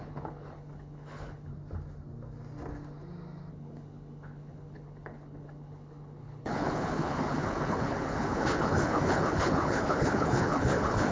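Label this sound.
fire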